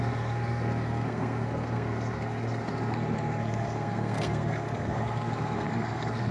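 Small boat's motor running at a steady speed, a continuous low drone as the boat moves through floodwater.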